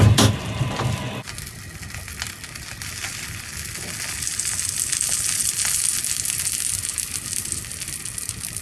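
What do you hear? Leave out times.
Butter and blueberry pancake batter sizzling faintly in a nonstick frying pan, with a few sharp knocks and scrapes of a plastic spatula against the pan.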